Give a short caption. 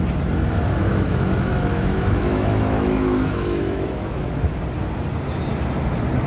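City street traffic.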